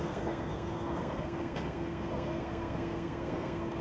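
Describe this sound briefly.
Cabin sound of an Auckland AM class electric multiple-unit train running along the line: a steady rumble of wheels on track with a constant hum from the drive.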